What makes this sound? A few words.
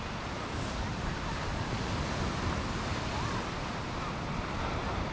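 ocean waves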